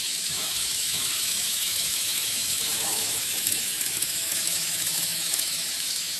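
N gauge model train running along the track, a steady high rattling hiss of wheels on rail and the running motor. It grows louder through the middle and eases near the end as the train passes.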